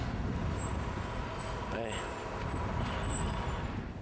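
Steady low background rumble, with a single short 'Bye' spoken about two seconds in.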